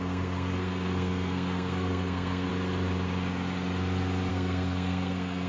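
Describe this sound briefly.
Engine of a wooden passenger boat running steadily under way, a constant low drone with a steady pitch.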